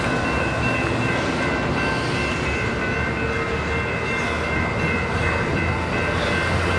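Amtrak Superliner bilevel passenger cars rolling past, their wheels rumbling steadily on the rails. Steady high-pitched ringing tones sound over the rumble.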